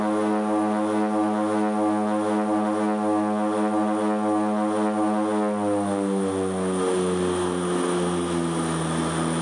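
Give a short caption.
Cockpit drone of a de Havilland Canada DHC-6 Twin Otter's two PT6A turboprop engines and propellers in the climb.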